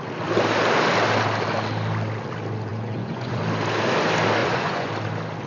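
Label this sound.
waves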